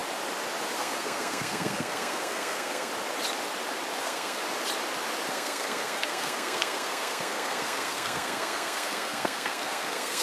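Strong blizzard wind blowing steadily, a continuous rushing noise with a few faint ticks.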